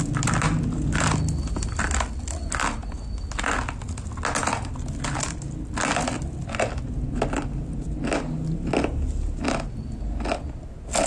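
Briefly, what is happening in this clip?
Dry gray clay being bitten and chewed.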